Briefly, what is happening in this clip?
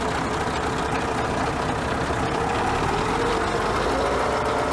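Scania 143M's V8 diesel engine idling just after start-up, with its characteristic clatter.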